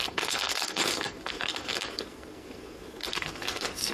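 Protein bar wrapper being opened by hand: a run of quick crinkles and rustles, a quieter pause of about a second past the middle, then more crinkling near the end.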